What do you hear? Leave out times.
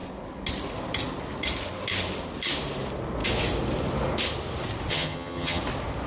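Machete chopping into weeds and soil.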